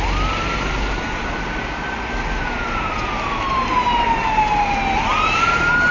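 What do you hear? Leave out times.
An emergency vehicle's siren wailing.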